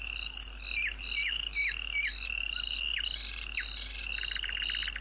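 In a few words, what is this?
bird calls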